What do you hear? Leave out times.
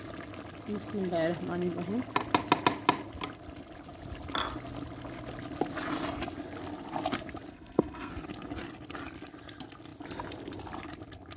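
A wooden spatula stirring tripe in a large aluminium pot, with scrapes and scattered knocks against the pot over the bubbling of the cooking liquid.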